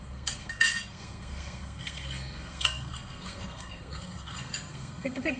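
Scattered light taps and scrapes of a baby's hand patting and smearing frosting on a foil-covered cake board.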